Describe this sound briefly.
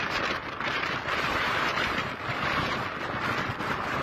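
Strong storm wind buffeting the microphone over heavy surf breaking on the shore, in gusts that rise and fall.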